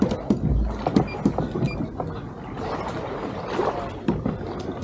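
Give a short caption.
Water lapping against a plastic kayak hull, with scattered small knocks and clicks of gear on the boat and a few louder bumps.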